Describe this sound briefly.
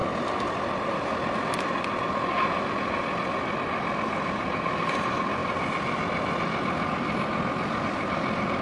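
Steady machinery drone with a steady whine running through it, from a large container ship passing close.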